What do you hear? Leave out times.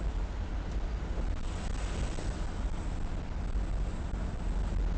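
Steady, loud rumble of wind and road noise from a minibus driving fast, picked up by a camera mounted outside its windscreen.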